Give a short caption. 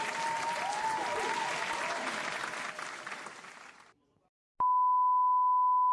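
A crowd applauding and cheering.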